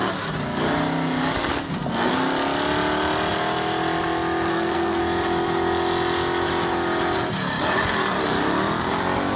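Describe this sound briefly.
Competition burnout car's engine held at high revs while its rear tyres spin on the pad. The revs drop and climb again several times.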